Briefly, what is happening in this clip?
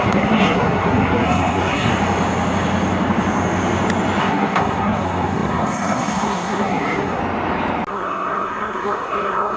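A Class 43 HST diesel power car approaches along the platform line, its engine drone steady under loud rolling wheel noise.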